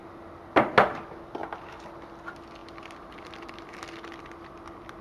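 Two sharp knocks about a second in as the packaging is handled, followed by the light crinkling of a clear plastic bag around a packaged USB cable being turned in the hands. A steady hum runs underneath.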